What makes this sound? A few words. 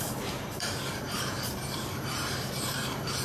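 spoon in saucepan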